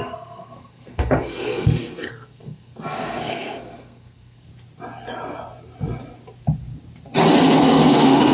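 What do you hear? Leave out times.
A few short scattered sounds.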